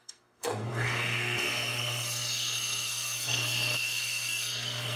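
Table saw running and trimming the end off a wooden drawer side: a loud steady motor hum with a high whine over the noise of the blade. It starts suddenly under a second in.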